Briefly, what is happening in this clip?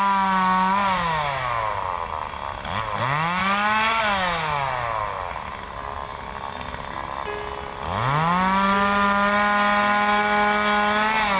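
Two-stroke chainsaw revved up and down in four bursts.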